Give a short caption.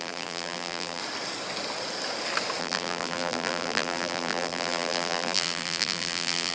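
Hot-dog sausages sizzling in a frying pan over an open wood fire, with an occasional sharp crackle or pop from the fire.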